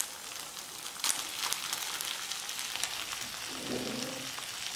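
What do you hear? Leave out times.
Food sizzling in a wok on a high flame as sauce-coated onion and bell pepper strips are stir-fried with a wooden spatula. It runs as a steady hiss.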